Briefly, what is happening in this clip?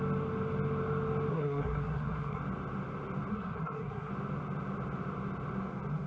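Hydraulic excavator's diesel engine running steadily under working load, heard from inside the operator's cab.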